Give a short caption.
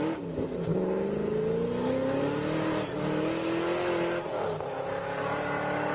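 1968 Chevrolet Corvette C3 rally car's V8 engine at high revs.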